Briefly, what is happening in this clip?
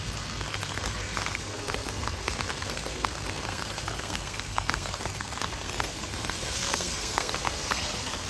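Steady rain falling, with many close drops ticking irregularly on an umbrella held overhead.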